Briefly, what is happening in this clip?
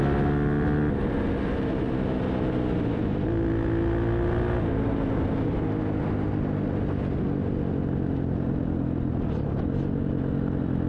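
Dirt bike engine running and accelerating.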